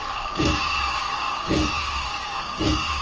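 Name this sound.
electric motor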